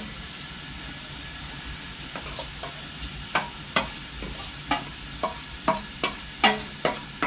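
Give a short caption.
A spoon stirring in a cooking pot, clinking and knocking against its side in a run of short sharp clicks.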